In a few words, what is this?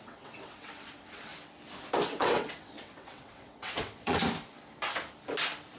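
kitchen knocks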